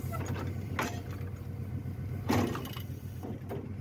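Mercedes-Benz Econic garbage truck running with a steady low drone, with sharp knocks from the rear loader about a second in and a louder one about halfway through.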